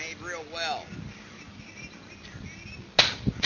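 Plastic soda bottle swung hard against the boat's bow: one sharp crack about two and a half seconds in, then two lighter knocks, as the bottle bursts open. A man's voice is heard early on.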